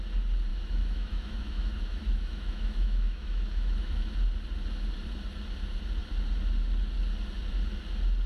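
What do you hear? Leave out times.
John Deere 7930 tractor driving, its engine running steadily, with heavy low wind rumble on a microphone mounted on the tractor's bonnet.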